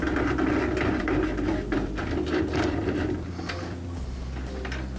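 Screwdriver backing a screw out of a plastic fan grill: small scraping and clicking while it turns, stopping about three and a half seconds in, with a low steady hum beneath.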